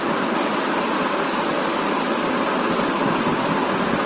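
Steady, even background hiss of room noise, of the kind a fan or air conditioner makes, with no distinct sounds standing out.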